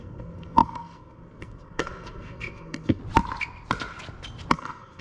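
Pickleball paddles striking the plastic ball in a rally: four sharp pops with a short ring, a little over a second apart, and fainter taps between them.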